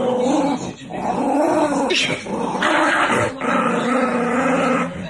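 Small dogs growling, in several stretches with short breaks between them.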